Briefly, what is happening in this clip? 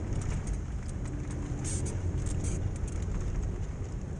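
Vehicle engine and tyre noise from inside the cabin while driving over a rough dirt track: a steady low drone with scattered rattles and clicks.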